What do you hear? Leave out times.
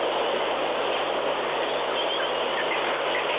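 Steady hiss of outdoor bush ambience.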